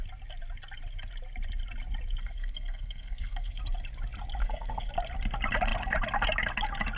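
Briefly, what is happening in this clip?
Water gurgling and trickling as heard by a camera submerged in its housing, over a steady low rumble.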